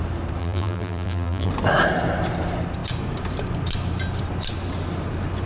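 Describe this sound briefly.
Safety wire being handled and threaded by hand on an aircraft engine's oil filter.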